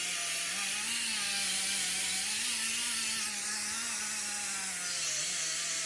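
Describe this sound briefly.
Pneumatic die grinder running against a small metal fender: a hissing whine whose pitch wavers as the tool is pressed into the metal and eased off.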